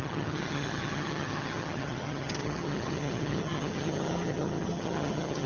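Street traffic noise: motor vehicles passing close by in a steady rumble.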